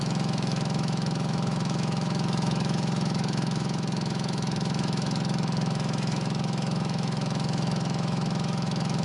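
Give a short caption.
Economy Power King 1314 garden tractor's engine running at a steady speed while the tractor pushes snow with a front plow blade.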